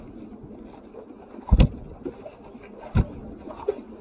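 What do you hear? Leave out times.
Kayak under way by paddle: irregular knocks and splashes from the paddle and hull, with a cluster of knocks early on and single sharper ones later.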